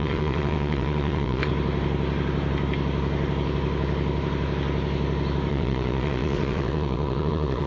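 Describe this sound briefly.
An engine running steadily at an unchanging speed, a low even drone.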